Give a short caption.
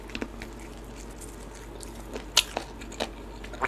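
Close-up crunching and chewing of crispy cheese-powdered fried chicken, a drumstick being bitten and eaten: many sharp, irregular crackles of the fried coating breaking.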